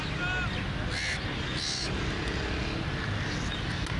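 Crows cawing: two short harsh calls about a second and two seconds in, over a steady low background rumble.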